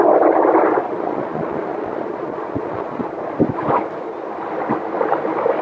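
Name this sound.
wind noise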